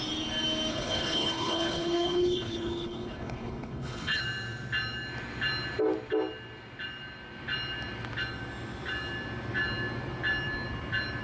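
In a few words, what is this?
train horn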